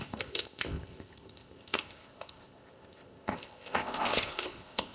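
Light clicks and knocks of kitchen utensils, a plastic measuring spoon and a ceramic bowl, being handled, then about a second of rustling and crinkling as a plastic water bottle is picked up about three and a half seconds in.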